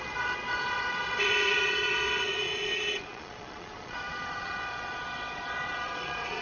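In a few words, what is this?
car horn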